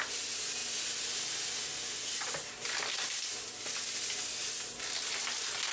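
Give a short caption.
Granulated sugar pouring from a paper bag into a plastic fermenting bucket of beer-kit wort: a steady hiss that grows louder in two stretches, mixed with the rustle and crackle of the paper bag.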